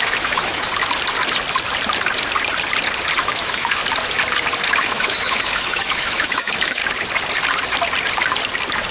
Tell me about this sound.
Texture of Water
A close perspective of a flowing stream with some birds in the background.
Australia, nature